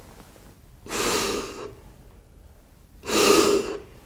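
Two mouth-to-mouth rescue breaths blown into a CPR training manikin, each just under a second long and about two seconds apart.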